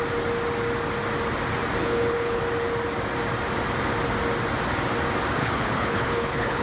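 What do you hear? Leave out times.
Tunnel car wash equipment running: spinning foam side brushes and a cloth mitter curtain scrubbing a soapy car amid water spray, a steady loud wash noise. A steady mechanical whine runs through it, swelling and fading in strength.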